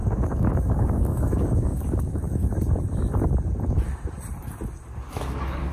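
Wind buffeting a phone microphone: an irregular low rumble with crackling, dipping briefly near the end.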